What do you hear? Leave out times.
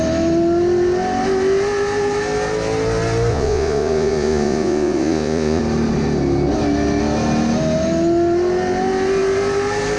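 Late model race car's V8 engine heard from inside the cockpit at racing speed.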